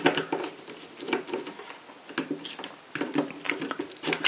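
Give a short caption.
Irregular bursts of plastic clicking and tapping as a contactor is handled on a wooden bench and multimeter probe tips are set onto its screw terminals, with short quiet gaps between.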